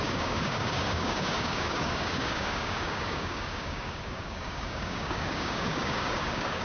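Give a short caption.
Sea waves washing onto a beach.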